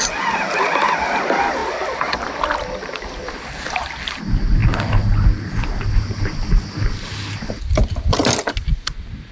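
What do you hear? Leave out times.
Sound of fishing from a kayak: wind rumbling on the microphone and water against the hull, with scattered clicks and knocks from handling the rod, baitcasting reel and gear.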